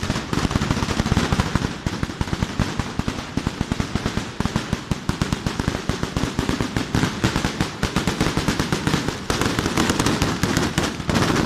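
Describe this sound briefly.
Italian street batteria, a long chain of firecrackers laid along the road, going off in a dense, unbroken rattle of rapid bangs.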